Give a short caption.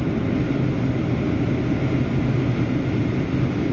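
Steady cabin noise inside a Boeing 737-800 airliner during its descent: the drone of the CFM56 jet engines and the rush of airflow, heavy and low, with a steady low hum.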